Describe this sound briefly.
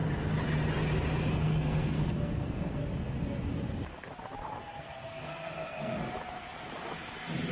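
Low, steady rumble of road traffic.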